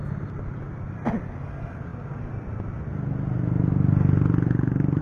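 Road traffic heard from a moving bicycle: a steady rumble, then a motor vehicle's engine growing louder from about three seconds in, with a fine, even pulsing. A single sharp click a little after one second.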